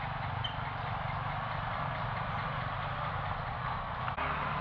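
Street traffic: a steady mix of motorcycle and car engines and tyre noise passing by.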